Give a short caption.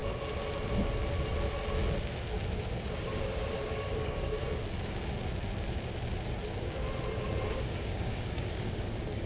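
City street traffic as a steady low rumble.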